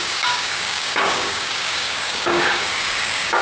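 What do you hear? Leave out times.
Pieces of steak sizzling in teriyaki sauce on a Blackstone flat-top griddle, a steady frying hiss.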